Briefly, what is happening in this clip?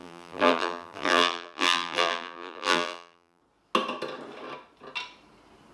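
Hand tools on metal: a spanner turning nuts along threaded steel bars and the bars scraping and clicking through a bare Dnepr engine crankcase as it is clamped onto a steel stand, in rapid bursts with short pauses.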